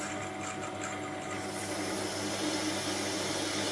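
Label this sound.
lathe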